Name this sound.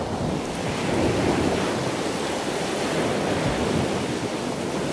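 ocean surf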